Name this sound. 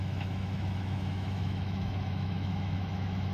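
excavator engine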